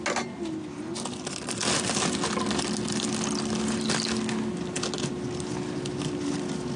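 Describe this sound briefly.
Plastic bag crinkling and rustling in gloved hands.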